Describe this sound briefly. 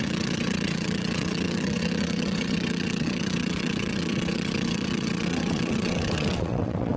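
Stock 13 hp four-stroke engine of a longtail boat running under way, a steady engine note.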